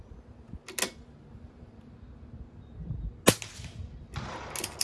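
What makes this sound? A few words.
gunshots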